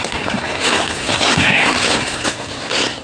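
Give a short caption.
Footsteps crunching through dry fallen leaves, with a few sharp snaps of twigs underfoot.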